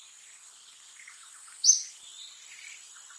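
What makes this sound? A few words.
bird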